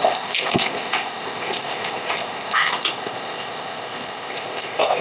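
Eating sounds made up of scattered small clicks and taps, a few a second. Disposable wooden chopsticks pick at sauced chicken pieces on aluminium foil, and there are mouth and chewing sounds as a piece is bitten near the end.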